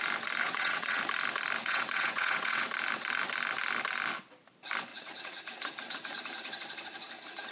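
Savox SC-1257TG coreless servo with titanium gears snapping a buggy's steering rapidly back and forth, a fast chatter of quick clicks and gear buzz. It cuts out briefly about four and a half seconds in, then carries on a little quieter.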